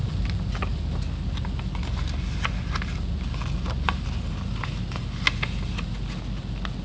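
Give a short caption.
A sheet of origami paper being handled and folded by hand: scattered small crackles and ticks as the paper is bent and creased, over a low steady hum.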